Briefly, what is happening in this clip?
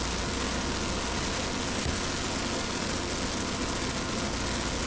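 Steady low hum and hiss of background noise.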